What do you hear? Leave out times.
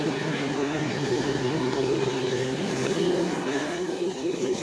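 A field of dirt-track modified race cars running laps together, their engines loud and continuous, rising and falling in pitch as the cars accelerate and ease off.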